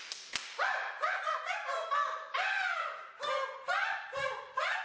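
A few sharp hand slaps at the start, then two men giving a quick run of short, excited yelps and shouts, each rising and falling in pitch.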